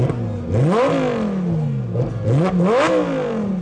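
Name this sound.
car engine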